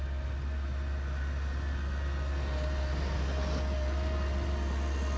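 Gehl 4625 skid steer's diesel engine running steadily under load while pushing snow with its bucket. A faint steady whine grows louder about two and a half seconds in.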